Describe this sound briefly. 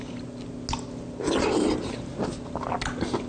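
A person chewing raw sea squirt flesh close to a lapel microphone: a string of small wet mouth clicks and smacks.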